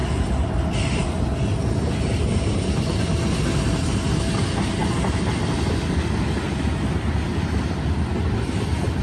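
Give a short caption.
BNSF freight train's diesel locomotives approach and pass close by.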